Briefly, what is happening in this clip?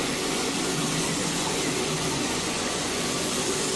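Low-speed (175 rpm) rotary floor machine running steadily, its motor humming as the spinning pad scrubs the carpet for low-moisture encapsulation cleaning.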